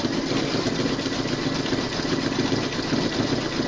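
Computerised embroidery machine stitching out a design in the hoop: a steady run of rapid, even needle strokes that starts and stops abruptly.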